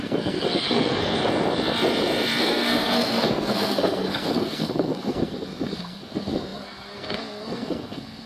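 Rally car going by at speed, its engine note and road noise loud at first, then fading away over the last few seconds as it drives off.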